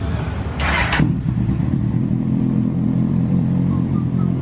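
Kawasaki Z800 inline-four with a full Akrapovič exhaust system running, with a short, loud, noisy burst about a second in. It then settles into a steady idle.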